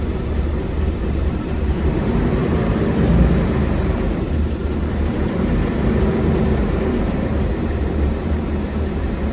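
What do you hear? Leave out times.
Ride noise inside a 1999 Volvo B10L bus under way: the engine and drivetrain run steadily under the cabin's rattle and road rumble.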